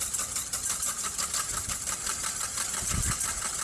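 Wire whisk beating vinegar in a stainless steel bowl in a fast, even rhythm while grapeseed oil is drizzled in, emulsifying it into a vinaigrette. A dull bump sounds a little after three seconds in.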